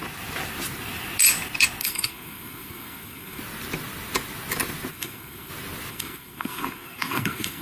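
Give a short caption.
Metal chainsaw clutch parts being handled by hand: scattered clicks and clinks as the sprocket comes off and a wheel is fitted.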